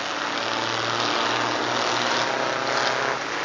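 Two-stroke Detroit Diesel engines of a pack of racing semi trucks running hard at high revs, several engines sounding together with pitch shifting as they pass.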